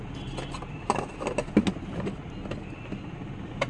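Scattered short plastic clicks and knocks as a rechargeable LED torch's plastic housing and reflector are handled and fitted back together, over a steady background noise.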